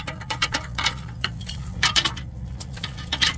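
Steel recovery chain clinking and rattling in irregular clicks as it is fished through a hole in a truck's frame rail, over the steady low hum of an engine running.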